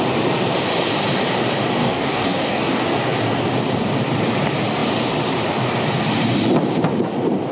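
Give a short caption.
A loud, steady roar of noise that starts abruptly.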